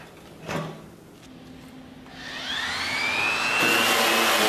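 Handheld electric sander switched on, its motor spinning up with a rising whine and then running steadily at full speed. There is a brief knock about a second before it starts.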